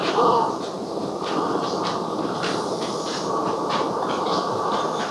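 Keurig K-Café single-serve coffee maker brewing a strong espresso-style shot: a faint, steady hum of the machine with coffee trickling into a glass mug of frothed milk.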